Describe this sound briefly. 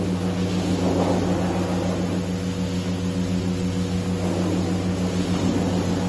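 Steady low mechanical hum made of several even tones, unchanging throughout.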